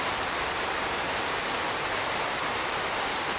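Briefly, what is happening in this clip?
River water flowing over a stony bed, a steady even hiss.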